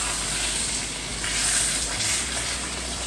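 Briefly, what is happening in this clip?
Meatballs in tomato sauce sizzling and bubbling in a stainless skillet.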